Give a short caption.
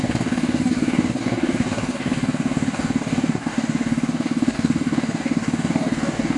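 Lawnmower engine running steadily while pulling a plough through garden soil.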